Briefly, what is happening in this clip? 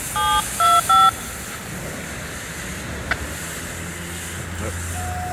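Freight train of autorack cars rolling past on the rails, a steady rumble that fades as the train moves away.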